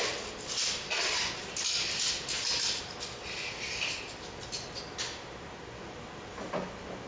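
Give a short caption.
Scratchy strokes of drawing on paper.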